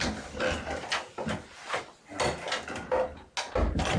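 A string of irregular clicks and knocks, the sharpest about two and a half seconds in, followed near the end by a heavier, low thump.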